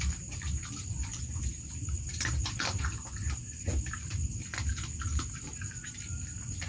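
A dog eating soft rice from a metal bowl: wet chewing and licking with quick, irregular clicks, and two sharper clicks about two and two and a half seconds in.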